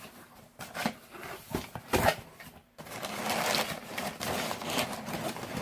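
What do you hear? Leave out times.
Cardboard shipping box opened by hand.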